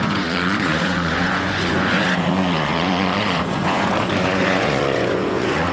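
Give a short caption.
Motocross motorcycle engines racing on a dirt track, their pitch rising and falling as the riders rev, shift and ease off over jumps and corners.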